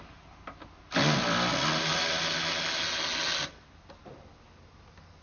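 Cordless power driver running steadily for about two and a half seconds, starting about half a second in and cutting off abruptly, as it backs out a T27 Torx screw holding the bumper cover in the wheel well.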